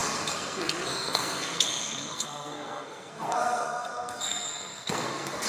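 Badminton rally: sharp racket strikes on the shuttlecock, with shoes squeaking briefly on the court floor. A voice calls out about midway.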